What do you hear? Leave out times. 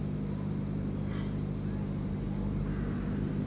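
Urban ambience held by a steady low hum from an idling engine.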